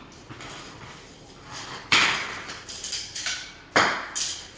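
Handling noises: objects being set down and a jump rope being picked up and moved, with two sharper knocks about one and a half and three and a half seconds in and a few lighter ones.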